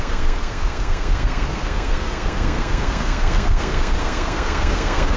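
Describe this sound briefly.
Wind buffeting the microphone in uneven gusts, over choppy lake water lapping against the rocks and logs of the shore.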